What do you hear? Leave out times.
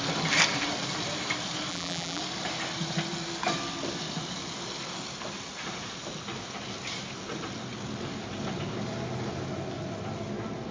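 London Transport double-deck trolleybus driving past. Its electric traction motor whines and rises in pitch as it pulls away, and the running noise swells and fades as it passes, with a few sharp clicks.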